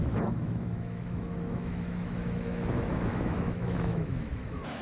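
Jet ski engine running at speed, its pitch dipping and rising a couple of times with the throttle, over the rush of the wake and wind on the microphone. Near the end the engine drops away to a hiss of water and wind.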